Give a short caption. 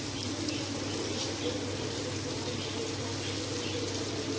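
Wet hands peeling charred roasted eggplant over a tub of water, with small splashes and drips of water. Under it runs a steady low hum and hiss.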